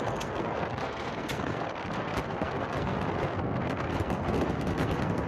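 Strong wind buffeting the microphone throughout, with scattered sharp cracks and pops from 4-inch aerial firework shells launching from their mortars and bursting overhead.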